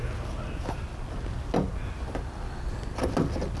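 Plastic tailgate handle cover and its clips being handled and lined up against the tailgate trim: two short sharp plastic clicks about a second and a half apart over a low steady hum.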